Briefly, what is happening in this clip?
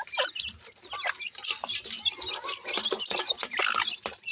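Francolin (teetar) chicks clucking and chirping softly, amid many sharp clicks and rustles as bark, dry leaves and gravel are shifted about in a metal basin.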